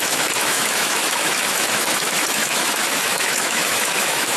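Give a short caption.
Waterfall: a steady, unbroken rush of falling water with fine splashing.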